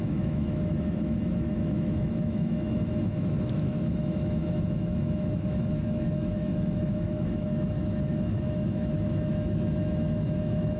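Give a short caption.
Boeing 737's CFM56 turbofan engines, heard from inside the cabin, spooling up to takeoff thrust.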